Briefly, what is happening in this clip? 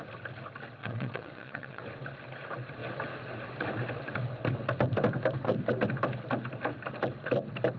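Water rushing and slapping against a small catamaran's hull as it sails along, heard close from an onboard camera, with irregular splashes throughout.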